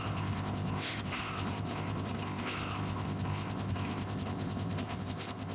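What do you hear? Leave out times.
Steady, rapid mechanical clicking over a low steady hum, starting abruptly.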